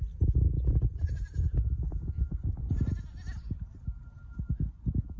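Goats bleating in several short calls over a heavy low rumble.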